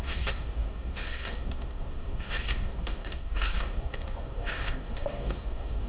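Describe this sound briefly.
Small carving gouge cutting basswood by hand: a string of short, crisp, irregular cutting strokes, with light clicks as the tool is handled.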